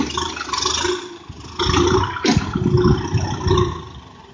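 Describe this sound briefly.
Kubota tractor's diesel engine pulling a disc plough through dry ground.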